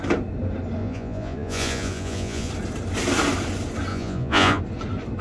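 Soft rustling and shuffling of packing material as a statue base is handled and unwrapped, with two short breathy puffs about a second apart near the end.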